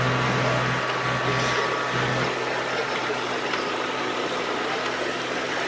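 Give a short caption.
Steady machine hum from running scale-model gravel-plant equipment, under a constant murmur of background voices.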